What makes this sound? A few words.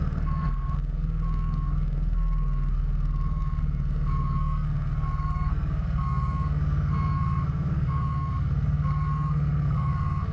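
backup alarm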